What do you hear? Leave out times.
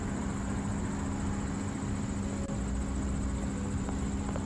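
Steady outdoor drone of insects, a constant high-pitched buzzing, over a low steady hum.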